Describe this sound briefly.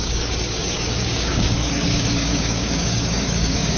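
Steady high hiss of air escaping from a truck tyre being deflated.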